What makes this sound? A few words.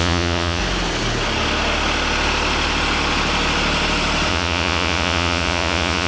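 sawmill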